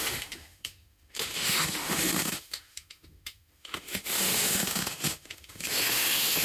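Box cutter slitting the packing tape on a cardboard box: about four drawn-out cutting strokes along the taped seams, with small clicks and scrapes of the blade between them.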